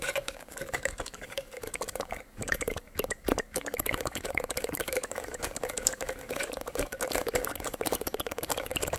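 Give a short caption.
Fingers tapping fast on a plastic Powerade bottle held close to the microphone, a dense run of quick clicks.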